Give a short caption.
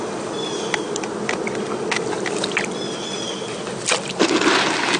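Husky splashing in shallow pond water as it paws and lunges after catfish.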